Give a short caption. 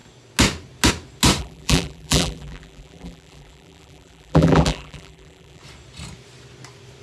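Hammer blows on a handheld vacuum cleaner being broken apart.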